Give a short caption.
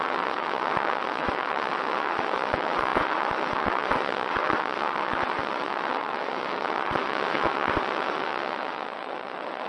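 Wind rushing over the microphone of the onboard camera on a Mini Talon RC plane in flight.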